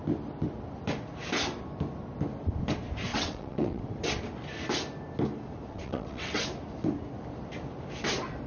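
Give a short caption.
Ugg sheepskin boots tapping and scuffing on a concrete floor.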